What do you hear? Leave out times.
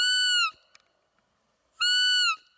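A roe deer call blown to imitate a doe's high, thin fiep.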